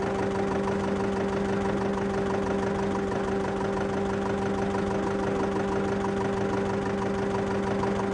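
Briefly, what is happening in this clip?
Vintage two-cylinder engine running steadily at an even idle, with a steady hum and a fast regular beat.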